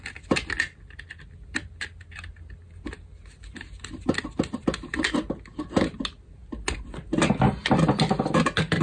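Small clicks and taps of hands working a plastic light switch: a screwdriver fastening a cable in a terminal screw and wires being handled. A denser run of plastic clicking and rattling comes near the end as the switch and its cables are handled.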